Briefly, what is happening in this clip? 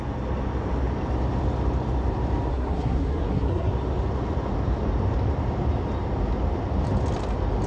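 Steady engine and road noise of a semi-truck heard from inside the cab while driving.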